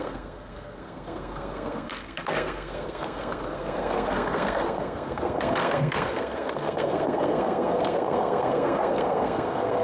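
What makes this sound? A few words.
skateboard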